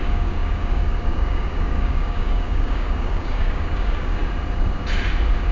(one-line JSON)
{"title": "cargo train terminal, Ljubljana - train arrives and stops", "date": "2012-11-07 11:50:00", "description": "a freight train arrives and stops in front of me, producing very heavy low frequencies\n(Sony PCM-D50, DPA4060)", "latitude": "46.06", "longitude": "14.54", "altitude": "290", "timezone": "Europe/Ljubljana"}